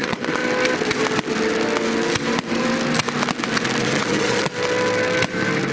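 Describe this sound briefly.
GT race car engines screaming at high revs, several at once, their pitch climbing slowly as they accelerate. Firework bangs and crackles keep going over them throughout.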